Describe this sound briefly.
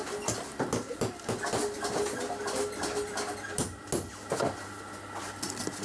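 Workshop clatter: scattered light knocks and clicks.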